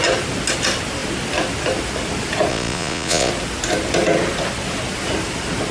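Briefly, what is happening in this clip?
Irregular light clicks and ticks of a long Phillips screwdriver turning the small screws on a bench grinder's spark-shield bracket, snugging them up.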